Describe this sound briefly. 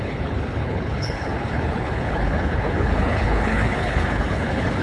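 Steady outdoor city background noise.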